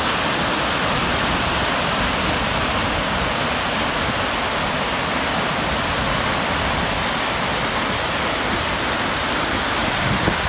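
Floodwater pouring over a dam's curved concrete spillway into churning whitewater below: a steady rush of water.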